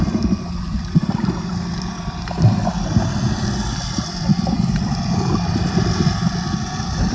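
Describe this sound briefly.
Muffled underwater sound from a snorkeler's camera held below the surface: water rushing and knocking against the camera, with irregular low thumps over a steady low hum.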